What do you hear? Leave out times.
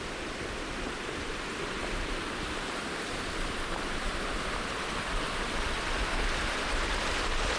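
Small mountain meltwater stream trickling and splashing over rocks.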